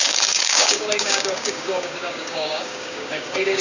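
Foil trading-card pack wrapper crinkling and tearing open, loudest in about the first second, then quieter rustling as the cards are pulled out.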